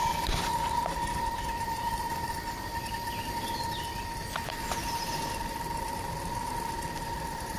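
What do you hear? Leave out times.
Axial Honcho 1/10-scale electric RC crawler running with a steady high whine from its motor as it crawls over mud and roots.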